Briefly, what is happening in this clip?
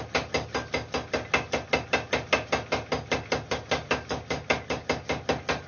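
Flywheel-driven mechanical power hammer pounding a steel sickle blade held in tongs on its die.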